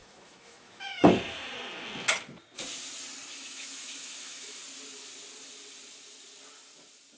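A door creaks open with a knock. After a click, a bathroom sink tap runs steadily for about four and a half seconds and is shut off suddenly.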